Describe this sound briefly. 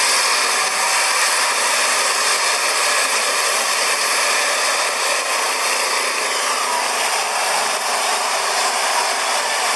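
Street traffic dominated by motor scooters passing close by, a steady mechanical engine noise without pauses.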